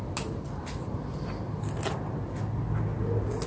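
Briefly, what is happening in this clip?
Kitchen knife cutting through a geranium stem to take a cutting: a handful of short, sharp clicks as the blade works through the stem, over a faint low hum.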